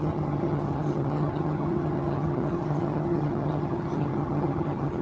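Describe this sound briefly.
Steady engine and airflow noise inside the cabin of a Boeing 737-800 climbing after take-off, heard from a seat beside the wing and its CFM56-7B turbofan, with a constant low hum under an even rushing sound.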